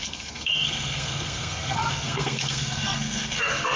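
Wooden spatula stirring and scraping thick gravy in an aluminium kadhai, with a few sharp knocks. Under it runs a steady low hum, and short pitched background calls come about one second and three and a half seconds in.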